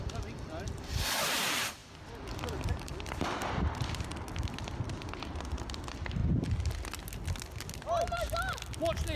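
Bonfire crackling, with one loud rushing burst of under a second about one and a half seconds in and a single sharp crack a couple of seconds later. Voices call out near the end.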